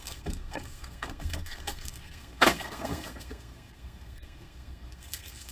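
Pokémon Crimson Invasion foil booster packs being pulled from their cardboard booster box and handled: scattered crinkles and small clicks, with one sharp knock about two seconds in.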